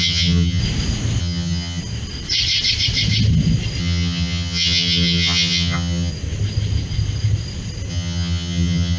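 Night-singing insects calling: three bursts of rapid pulsed chirping, each about a second long and a couple of seconds apart, over a steady thin high trill.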